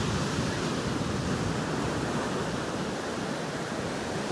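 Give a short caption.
Ocean surf breaking and washing up a sandy shore. The rush of water swells and eases in slow surges as each wave comes in and draws back.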